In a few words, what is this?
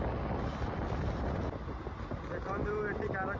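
wind noise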